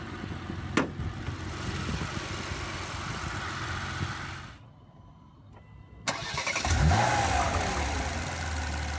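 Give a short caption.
A 2016 Porsche Macan Turbo's 3.6-litre twin-turbo V6 idling steadily, with a few sharp clicks from the hood release and hood latch being worked. After a brief break late on, the idle is louder and closer with the hood open, and there is a knock from the hood.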